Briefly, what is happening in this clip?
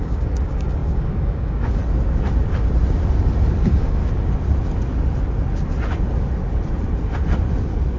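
Steady road and tyre rumble inside the cabin of a Tesla electric car driving at around 35 mph, with no engine note. A few faint light ticks come through over the rumble.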